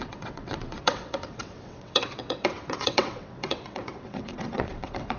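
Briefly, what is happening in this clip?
Knocks and clicks as a plastic switch enclosure is handled against a wooden wall and its metal mounting brackets are screwed on with a hand screwdriver.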